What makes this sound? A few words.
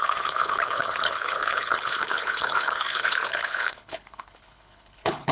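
pouring liquid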